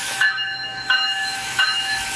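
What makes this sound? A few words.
train bell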